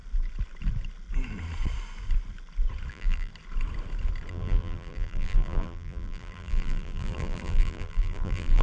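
Wind buffeting the microphone in wet, blustery weather: an uneven low rumble with scattered rustles and clicks, and one sharp click near the end.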